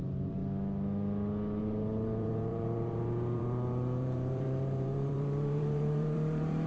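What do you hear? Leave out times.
Honda Civic Nouva's four-cylinder engine heard from inside the cabin, pulling hard uphill in low gear.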